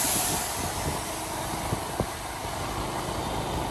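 Motor scooter on the move: its engine running under steady wind and road noise, with a high hiss fading out in the first second and a couple of short knocks about two seconds in.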